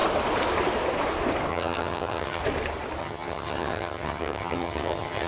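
Sea water washing and lapping among concrete tetrapod blocks on a breakwater: a steady wash of small surf.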